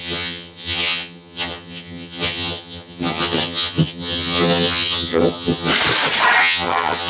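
Irregular rustling and scuffing noises, sparse at first and busier and louder from about halfway.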